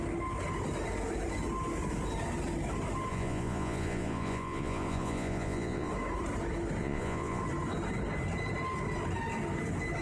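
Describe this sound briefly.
Biomass sawdust pellet production line running: large pellet mills with their electric motors and the conveyor beneath them. The result is a loud, steady mechanical din with several whining tones that come and go.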